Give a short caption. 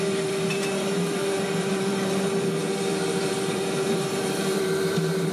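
Vacuum paving-laying machine running steadily while laying clay pavers: a constant engine drone with a steady whine over it.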